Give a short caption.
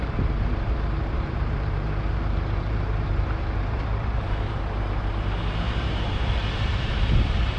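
Heavy diesel engine running steadily at low revs.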